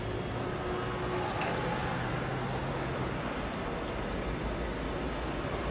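Steady rushing noise with a faint low hum from the Intellian i4 marine satellite TV antenna's drive motors as the uncovered dish turns searching for the satellite. The hum stops about halfway through as the antenna locks onto the signal, leaving the steady noise. A short hiss comes at the very end.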